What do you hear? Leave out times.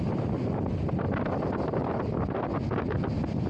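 Strong wind of about 9 m/s buffeting a smartphone's microphone: a loud, steady rumble broken by frequent crackling gust hits.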